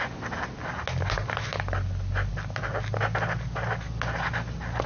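Felt-tip pen writing on notebook paper: faint, quick scratches and ticks of the tip as a short phrase is written.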